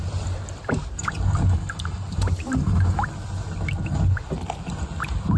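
Water dripping and trickling off a gill net as it is hauled up by hand over a boat's side, with small drops plinking irregularly into the sea over a low rumble.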